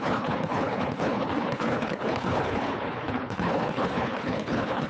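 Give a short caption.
Daytime fireworks display: a dense, continuous barrage of rapid bangs and crackling reports from shells bursting overhead.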